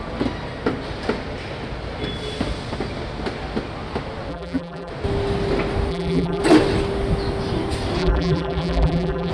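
Car assembly-line machinery noise: a steady mechanical hum with scattered clicks and knocks. About five seconds in, it gets louder and a steady tone joins it, with one sharp clank a little later.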